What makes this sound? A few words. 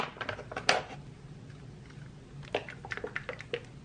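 tap water, knife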